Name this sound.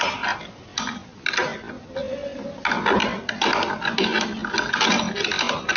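spinning disc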